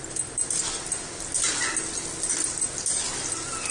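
Besan pieces sizzling in hot oil in an iron kadhai as they are stirred and turned with a metal spatula, with a faint steady whine underneath.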